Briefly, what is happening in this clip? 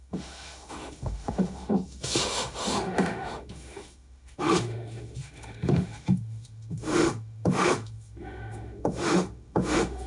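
Hand knife cutting through thick 8–10 oz English bridle leather on a cutting mat: irregular scraping strokes of the blade, with sharp knocks and rustles as the stiff hide is handled and shifted.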